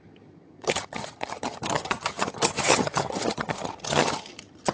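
Cat pushing and pawing at a tube right against the microphone: a dense run of scraping and crinkling noises that starts about a second in and lasts about three and a half seconds, with one more short burst near the end.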